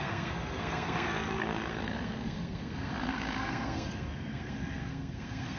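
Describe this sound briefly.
SAB Goblin Kraken 580 electric RC helicopter flying overhead: a continuous rotor and motor whine whose pitch bends up and down as it manoeuvres. There are several louder swells.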